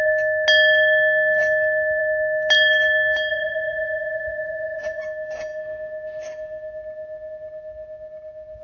mettmann, st.lambertuskirche, glocken - mettmann, st.lambertus kirche, glocken
collage verschiedener glocken in der st lambertuskirche, kirchglocjke bespielt mit filzklöppel
soundmap nrw:
social ambiences/ listen to the people - in & outdoor nearfield recordings